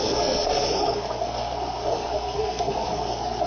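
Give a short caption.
Underwater recording of a scuba diver's regulator breathing.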